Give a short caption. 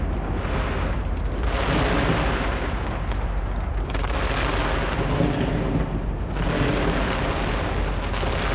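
Large fireworks display.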